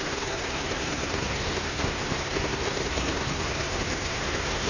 Alnwick, UK - Waterglass ... water sculpture ...
Alnwick gardens ... Waterglass by William Pye ... the installation produces a membrane of water around 330 degrees of a circle ..? the effect is like looking through a window ... the slightest breeze causes the effect to shimmer ... walked slowly to the centre ... lavalier mics clipped to baseball cap ...